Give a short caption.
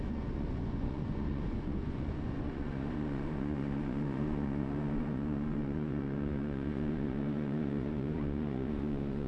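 Outboard motor of a small boat running steadily under way, a constant engine drone over the rush of wind and water.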